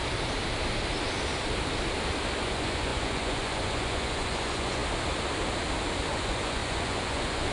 燦光寮遺跡, 雙溪區新北市 - Ancient ruins
In the mountains, Stream sound, Ancient ruins, the ancient trail
Sonu PCM D100 XY
New Taipei City, Taiwan, 5 November 2018